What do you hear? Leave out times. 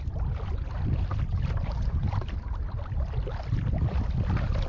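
Kayak paddle dipping and splashing in the water, stroke after stroke, over a steady low rumble of wind on the microphone.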